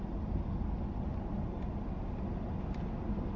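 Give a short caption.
Steady car road and engine rumble heard inside the cabin as the car is driven.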